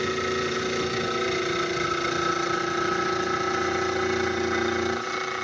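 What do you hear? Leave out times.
CNC-4040 desktop milling machine's spindle driving an end mill through steel: a steady machining whine made of several held tones.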